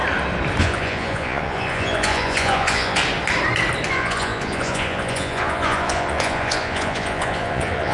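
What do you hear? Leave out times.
Table tennis balls clicking off paddles and tables, in quick runs of hits from rallies at several tables, over a steady hum of crowd chatter in a large hall.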